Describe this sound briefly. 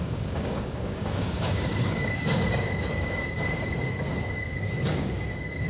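Freight cars of a long train rolling past close by: a steady loud rumble of steel wheels on rail with scattered clicks and knocks.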